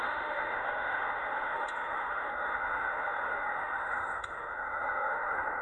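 Steady rushing noise of a four-engined Airbus A340 airliner's jet engines as it lands and rolls out on a wet runway.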